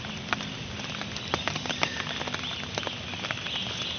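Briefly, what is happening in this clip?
Rain falling on forest foliage and ground, heard as many separate drops ticking irregularly.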